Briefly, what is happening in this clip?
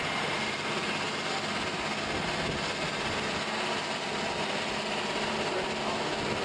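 Steady aircraft engine noise, dense and unbroken.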